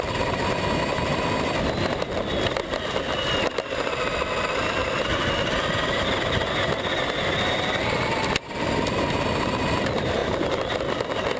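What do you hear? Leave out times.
Traxxas E-Maxx electric RC monster truck heard from on board while driving hard over grass and gravel: the motor whine rises and falls with speed over a loud rumble of the chassis and tyres on rough ground.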